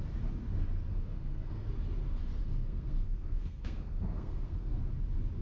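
White Pass & Yukon Route passenger train running along the track, a steady low rumble heard from on board, with a single sharp click about three and a half seconds in.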